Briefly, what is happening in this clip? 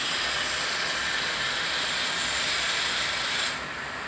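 Isuzu diesel pump engine running steadily, a loud even mechanical noise heard up close.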